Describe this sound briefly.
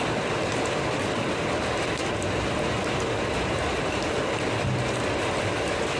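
Steady rain falling on wet dirt ground and into puddles, with single drops clicking now and then.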